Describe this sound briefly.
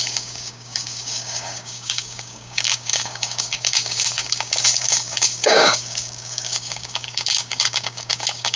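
A small plastic bag of yellow coloured sand crinkling in the hand while being emptied into a plastic slime container, giving a dense run of irregular crackles and ticks.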